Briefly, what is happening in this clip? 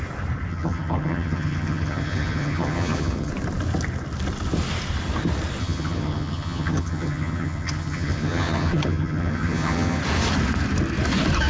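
Small-boat ambience on open water: water lapping against a bass boat's hull with a low wind rumble on the microphone.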